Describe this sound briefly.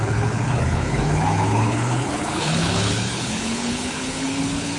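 Single-turbo LS V8 in a Nissan 370Z drift car making a full-throttle pull on a chassis dyno.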